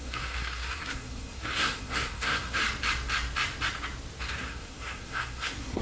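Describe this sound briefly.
Fine Marvel double-edge safety razor scraping through lathered stubble in runs of short, quick strokes with brief pauses between them, on a final pass against the grain.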